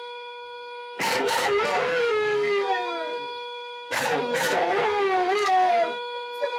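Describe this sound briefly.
Border Collie howling along with a whistling stovetop kettle. The kettle's steady whistle runs throughout, while the dog howls in several bouts.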